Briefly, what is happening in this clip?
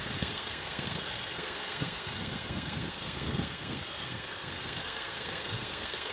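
Tractor engine running steadily as it drives a mounted crop sprayer through sugarcane, with a continuous hiss over the engine's low pulsing sound.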